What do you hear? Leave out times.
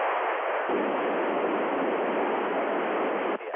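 Loud, steady FM radio hiss from a receiver tuned to the LAPAN satellite's FM repeater downlink, heard between transmissions.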